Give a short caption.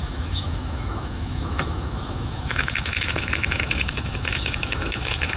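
A young chipmunk's claws scrabbling as it climbs a post.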